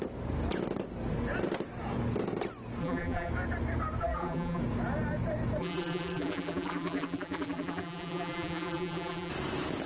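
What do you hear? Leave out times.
Bursts of automatic gunfire.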